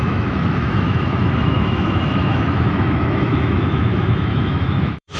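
Steady road traffic noise from cars, motorbikes and e-rickshaws passing on a multi-lane road. It cuts off abruptly near the end.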